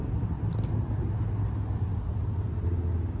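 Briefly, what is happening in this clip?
Cars driving out one after another on a wet road, their engines and exhausts giving a loud, continuous low rumble.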